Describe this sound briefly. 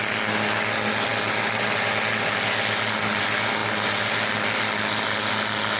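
Pulling tractor's engine running loud and steady under power.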